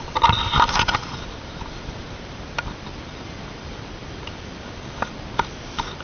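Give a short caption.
Handling noise from a camera carried while walking.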